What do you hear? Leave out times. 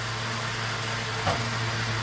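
Steady electrical hum of running equipment, with a few light metal clicks from the orbital weld head and its tube clamp fixture being handled and fitted together.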